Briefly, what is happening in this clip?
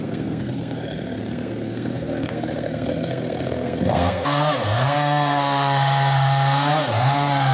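Two-stroke petrol chainsaw, a New West 588, cutting through a ketapang trunk at full throttle.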